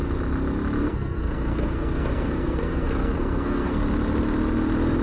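Motorcycle engine running steadily, its pitch rising slowly over the last couple of seconds, with a low rumble underneath.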